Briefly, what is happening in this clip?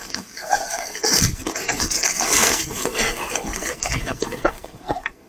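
Irregular metallic clicks and clinks from an e-bike jolting over rough ground, its parts rattling as it rides.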